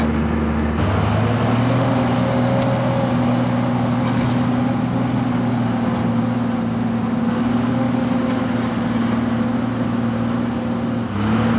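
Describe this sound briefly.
Timberjack cable skidder's diesel engine running.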